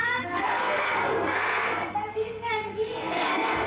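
A young boy reciting a poem aloud in a loud voice.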